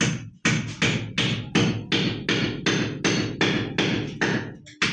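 Hammer blows driving nails into a plastered wall to hold electrical conduit in its channel: a steady run of sharp strikes, about three a second, with a brief pause near the end.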